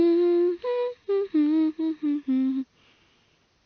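A young woman humming a short tune: a run of about eight held notes that step mostly downward in pitch and stop a little under three seconds in.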